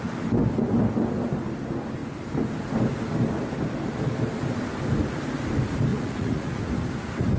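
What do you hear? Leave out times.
Heavy rain pouring steadily, with low thunder rumbling and swelling several times underneath.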